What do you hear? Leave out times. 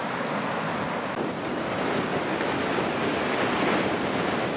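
Ocean surf breaking and washing ashore, with wind buffeting the microphone.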